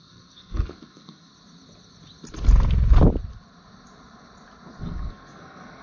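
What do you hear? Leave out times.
Outdoor feeder ambience: a steady high insect chorus.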